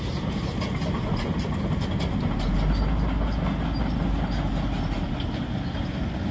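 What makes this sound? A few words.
excavator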